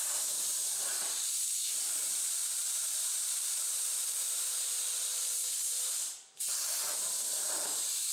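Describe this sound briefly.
Hypertherm Powermax65 plasma torch cutting 12-gauge mild steel on a CNC table.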